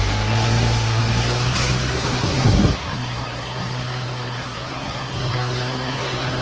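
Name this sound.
diesel engine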